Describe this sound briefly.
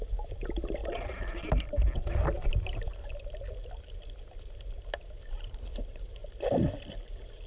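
Underwater ambience heard through a camera's housing: a steady low rumble of moving water with scattered clicks, knocks and short bursts of noise.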